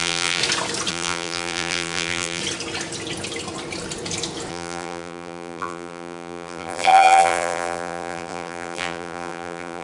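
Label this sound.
sink water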